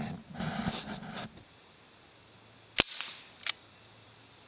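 Crosman 1077 semi-automatic CO2 pellet rifle firing: a single sharp pop about three seconds in, followed by a fainter crack about half a second later, after a second and a half of rustling. The CO2 cartridge is running low.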